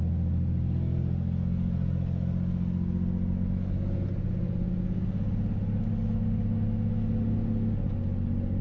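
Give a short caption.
Fourth-generation Dodge Ram's 6.7-litre Cummins straight-six turbodiesel heard from inside the cab while driving: a deep, steady drone through its newly fitted 10-inch exhaust tip.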